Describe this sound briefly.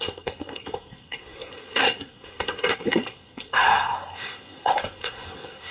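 Drinking from a clear plastic water bottle: scattered clicks and knocks of the cap and bottle being handled.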